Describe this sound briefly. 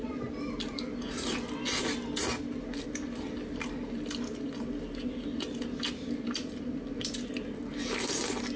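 Close-up wet eating sounds: braised chicken drumsticks handled in their sauce, squishing and dripping in many short clicks.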